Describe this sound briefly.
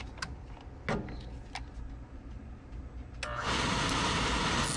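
Beckett oil burner starting on a call for heat.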